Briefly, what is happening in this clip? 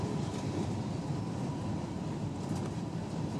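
Steady cabin noise inside an Airbus A320-232 on approach: the deep roar of its IAE V2500 engines and the airflow over the airframe, with a faint steady whine.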